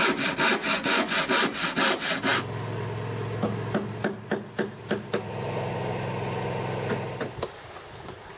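Handsaw cutting through plywood in quick back-and-forth strokes, about four a second, for the first two and a half seconds. The sawing then gives way to a steady low hum with several sharp clicks.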